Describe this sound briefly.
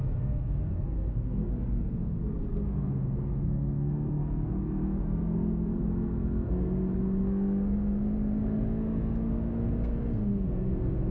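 VW Golf 7.5 GTI TCR's turbocharged four-cylinder engine pulling at full load on track.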